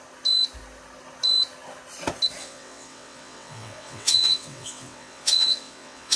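Portable induction cooktop giving short high beeps, about one a second with a pause in the middle: its warning that it has not yet picked up a load and will not heat, as when it sits empty. A dull knock comes near the middle.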